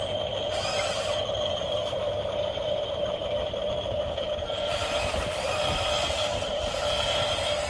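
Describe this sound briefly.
Small electric motors and plastic gearboxes of remote-control toy construction vehicles, a tracked excavator and a wheel loader, running with a steady whirring whine and some clatter.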